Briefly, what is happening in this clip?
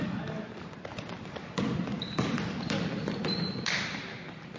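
Basketball being dribbled and bounced on a wooden gym floor with repeated sharp thuds, and sneakers squeaking in short high chirps. Players call out to each other now and then, in a large hall.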